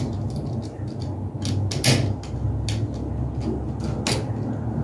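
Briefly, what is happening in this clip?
Screwdriver working the terminal screws of a 15 amp duplex receptacle: scattered small metal clicks and scrapes.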